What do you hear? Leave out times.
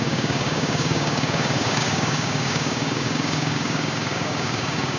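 A steady low motor hum.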